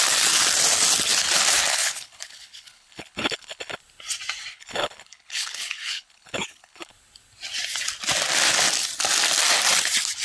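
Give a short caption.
Tissue paper rustling and crinkling as hands dig through it. It comes in bursts.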